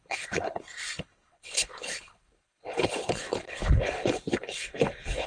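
Plastic Tupperware containers and lids being handled and pressed, a run of clicks, scrapes and light knocks. It goes quiet briefly about halfway, then gets busier, with one sharp click near the end. The lids won't close properly.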